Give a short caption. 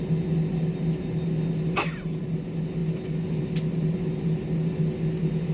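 Steady low drone of an airliner cabin on the ground after landing.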